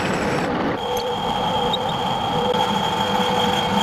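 Metal lathe running steadily, with a steady whine in its sound. About a second in, the tone of the running changes abruptly.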